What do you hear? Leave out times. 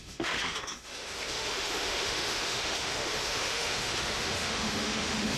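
Ceramic mugs clink together a few times.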